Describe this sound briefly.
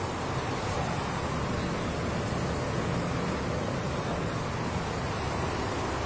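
Richpeace multi-head computerized embroidery machine running, its many needle heads stitching at once in a steady, even mechanical noise.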